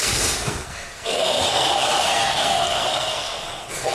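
A karate class breathing forcefully in unison as a drill: a loud, noisy in-breath, then a long out-breath of about two and a half seconds, pushed through the throat, that fades away near the end.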